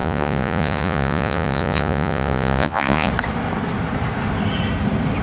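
A catfish dropped into a black plastic tub, slapping against its wet bottom and sides three or four times in quick succession about two and a half seconds in, over a steady background hiss.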